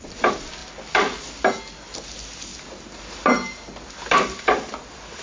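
A handful of short, sharp knocks and clacks at uneven spacing, about six in all, a couple of them with a brief faint ring, over low room noise: a child handling or rocking on a wooden toy.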